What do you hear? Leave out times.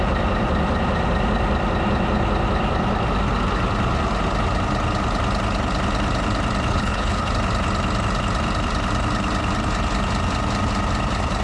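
MTU Friedrichshafen 20V4000 twenty-cylinder V diesel prime mover running steadily, heard close up inside the locomotive's engine room: a loud, even rumble with a steady whine over it.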